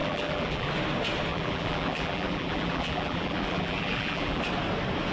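Snack packaging line running: a steady machine noise with a sharp click repeating about once a second, the rhythm of a vertical bag-packing machine cycling.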